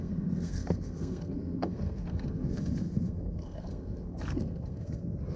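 Wind rumbling on the microphone over water lapping around a kayak, with a few light knocks.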